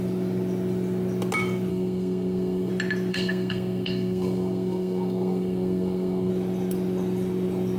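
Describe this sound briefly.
A kitchen appliance hums steadily.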